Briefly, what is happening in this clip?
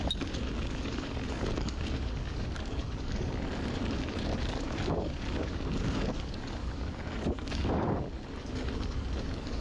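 Wind buffeting the microphone and tyres rumbling over a dirt forest trail as an electric mountain bike rides fast downhill.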